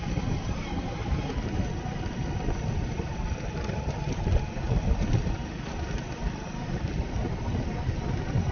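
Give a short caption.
Uneven low rumble of a vehicle's engine and wind buffeting the microphone while riding along a dirt track.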